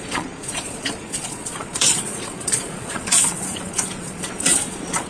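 Metal hand masher pressed through cooked colocasia leaves in a stainless steel pot, knocking and clicking against the pot's bottom and sides in an irregular run, with a few louder strikes.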